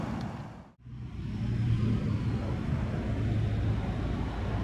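Low, steady rumble of the Audi A5's 2.0-litre turbocharged four-cylinder idling, heard from outside the car. The sound drops out briefly about a second in.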